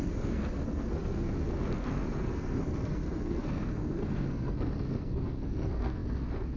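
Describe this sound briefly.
Steady engine, wind and road noise from a two-wheeler riding through traffic.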